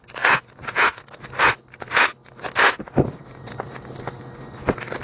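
Cordless impact driver backing out small T20 Torx screws in short trigger bursts about every half second, then one longer burst near the end.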